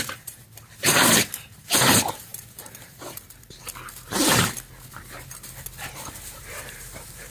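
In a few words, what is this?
dog sneeze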